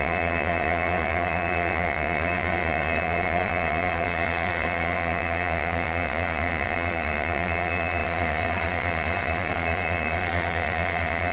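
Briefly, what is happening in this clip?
WDG-4 diesel-electric locomotive's 16-cylinder two-stroke EMD engine running steadily with a high whine, slowly getting quieter as the locomotive eases away.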